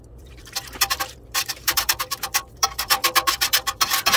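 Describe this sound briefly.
Large stainless-steel balloon whisk driven quickly up and down through a pot of set milk curd to cut it into curds, making a fast run of scraping, ticking strokes.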